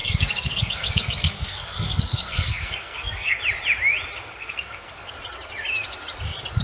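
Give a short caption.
A songbird singing.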